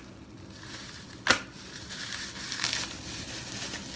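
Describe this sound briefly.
Crinkly plastic gift wrapping being crumpled and torn open by hand and with a pocket knife, rustling throughout with a few sharp snaps.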